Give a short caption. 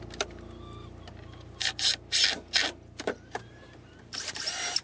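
Cordless drill running into a wooden bench board in three short bursts, with sharp clicks and knocks between them.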